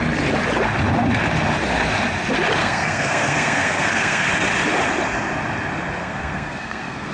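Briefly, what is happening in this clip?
Jet ski engine running at speed across the water, its pitch rising and falling again and again, over the hiss of spray.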